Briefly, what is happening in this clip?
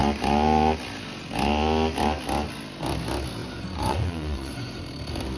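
Stihl MS390 two-stroke chainsaw engine running with the air filter off and the throttle held open.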